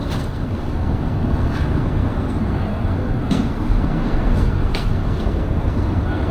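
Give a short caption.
A steady, loud low rumbling noise with a few faint clicks.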